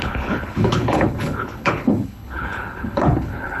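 A few light knocks and clicks from handling parts and the freshly lowered battery pack, scattered irregularly.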